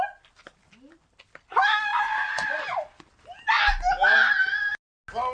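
A woman crying out in excitement: a short call, then two long, high-pitched, drawn-out shouts.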